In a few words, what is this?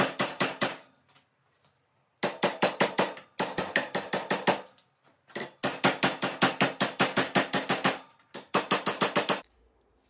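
hacksaw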